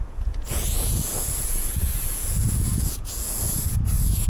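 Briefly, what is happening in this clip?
Aerosol spray paint can spraying in several long hisses. Earlier there is a quick, even run of rattling clicks, the can being shaken, and there are low bumps of handling or wind on the microphone.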